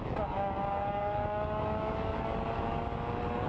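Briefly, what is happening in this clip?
Mazda RX-8's twin-rotor Wankel rotary engine and exhaust pulling hard through the gears. The pitch climbs in long rising sweeps, each broken by an upshift.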